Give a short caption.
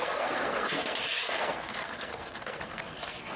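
Skateboard wheels rolling over rough concrete with a steady grinding rumble.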